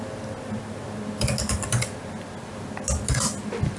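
Computer keyboard being typed on, faint, in two short runs of key clicks.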